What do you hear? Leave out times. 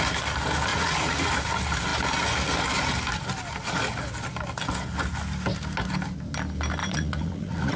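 Metal hand-cranked meat grinder being turned as it grinds pieces of jackfruit, with irregular metallic clicks and clinks.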